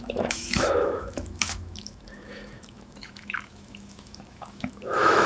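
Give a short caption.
Close-miked wet chewing of kimchi stew.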